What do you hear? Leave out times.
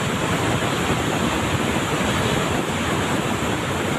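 Steady, loud din of textile mill machinery running, an even hiss-like roar without separate beats.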